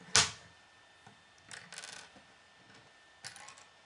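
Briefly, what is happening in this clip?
Plastic K'nex rods and connectors clicking as they are snapped together and set on a wooden table.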